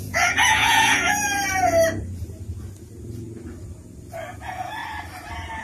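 A rooster crowing: one loud, drawn-out crow of nearly two seconds that falls in pitch at its end, then a second, fainter crow a couple of seconds later.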